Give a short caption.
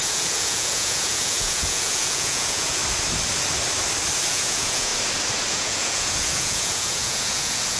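Cautley Spout waterfall: water falling down a rocky gully, a steady rushing hiss of water.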